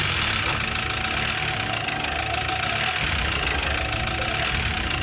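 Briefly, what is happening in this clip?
Old open jeep's engine: a few clicks.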